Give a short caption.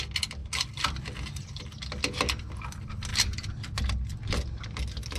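Irregular metallic clinks, scrapes and rattles of a filter wrench working on a truck air dryer's cartridge, over a steady low hum.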